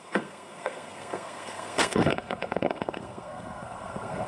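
A hand handling a wooden mantel clock's case and front glass bezel: a few light clicks, then a quick cluster of sharp clicks and knocks about two seconds in.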